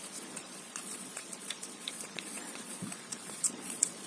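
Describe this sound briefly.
Cat eating wet pâté from a foil tray: faint, irregular smacking and licking clicks as it laps and chews.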